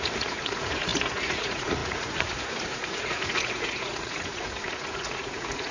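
Batter-coated ripe plantain slices deep-frying in hot oil: a faint, steady sizzle with scattered small crackles and pops.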